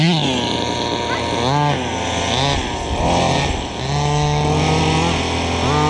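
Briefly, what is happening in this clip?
Radio-controlled cars' motors running, their pitch sweeping up and down again and again as the throttle is opened and closed over a steadier motor tone.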